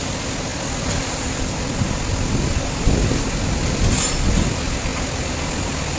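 Steady low mechanical rumble of machinery, with a dull knock about two and a half seconds in and a brief metallic clink just after.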